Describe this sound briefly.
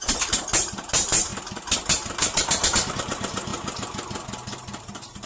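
Freshly serviced single-cylinder horizontal diesel engine running steadily and loudly at a constant speed.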